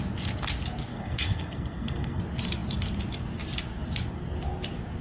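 Plastic parts of a transformable toy figure being handled as a small winch piece is pressed into a port: scattered light clicks and rubbing, the sharpest click about a second in.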